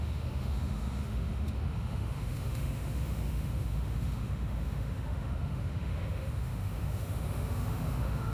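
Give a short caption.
Busy city street traffic: a steady low rumble of cars, motorcycles and buses.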